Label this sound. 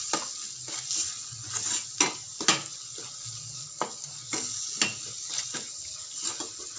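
stirring pot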